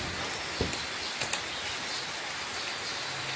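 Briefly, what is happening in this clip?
Scattered light clicks and taps of hands working at the metal head of an old electric water pump, trying to pry it open, over a steady background hiss with a thin high whine.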